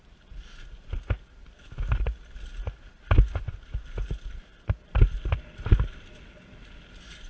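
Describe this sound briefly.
Mountain bike rolling fast over a bumpy dirt singletrack.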